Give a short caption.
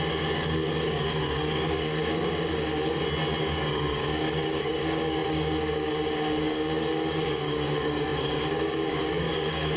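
A quadcopter's electric motors and propellers hum steadily overhead, a stack of steady whining tones.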